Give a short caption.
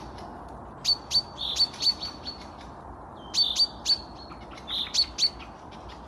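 Forest songbirds singing in spring.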